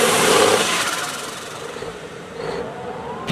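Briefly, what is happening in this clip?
Diesel semi-truck engines running hard under full load while pulling a weighted sled.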